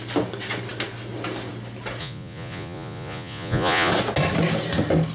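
A plastic creamer bottle is picked up off the counter and handled, with a sharp click of its snap cap being flipped open about four and a half seconds in. Before that there are only a few small clicks over a faint steady hum.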